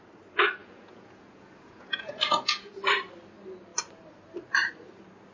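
Banana-plug test leads being pushed into the sockets of an amplifier trainer board: a string of short clicks and knocks, with a cluster of them about two to three seconds in.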